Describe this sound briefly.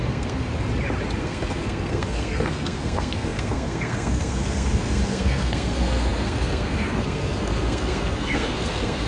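Steady hiss of a wet city street with a low rumble of traffic.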